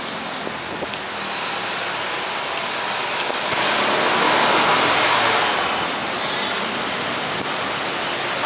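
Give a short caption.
Busy street traffic.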